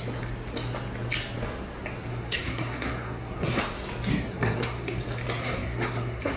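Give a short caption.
Close-up eating sounds of boiled dumplings (jiaozi) being bitten and chewed: many short wet clicks and smacks of the mouth, with the odd louder clink or tap, over a low steady hum.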